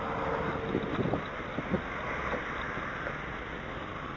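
Gusty wind blowing across the microphone of a small camera on the deck of a model sailing yacht, with a few light knocks between one and two seconds in.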